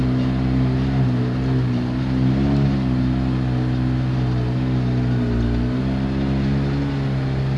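Quad bike (ATV) engine running steadily under way on a rough dirt track, its pitch rising and dipping slightly a few times as the throttle changes.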